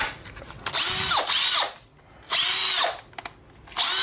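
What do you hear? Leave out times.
Makita 18V cordless drill run unloaded in about six short trigger pulls, each spinning up with a rising whine, holding speed briefly and winding down. It is powered by an Ozito Power X-Change 18V battery through an adapter.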